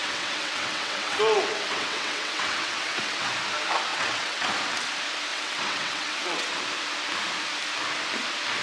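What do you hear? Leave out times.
Steady hiss of gym ambience with a few basketball bounces and sneaker squeaks on a hardwood court.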